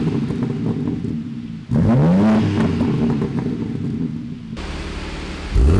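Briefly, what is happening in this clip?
BMW M4 Competition's S58 twin-turbo straight-six revved through an Akrapovic titanium exhaust.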